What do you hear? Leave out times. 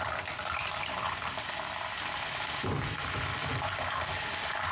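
Minced garlic sizzling in hot fat in a nonstick pan as green mussels are tipped in and tossed with a spatula, their shells clattering against the pan over the steady sizzle.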